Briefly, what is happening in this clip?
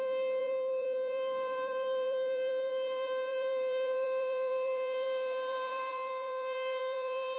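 ASC T-128 rotating civil defense siren sounding a steady alert tone, getting louder and softer in slow swells as the horn turns.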